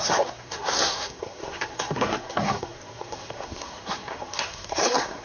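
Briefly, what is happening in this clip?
Close-up mouth sounds of a person eating spicy chicken adobo in coconut milk with rice by hand: irregular biting and wet chewing.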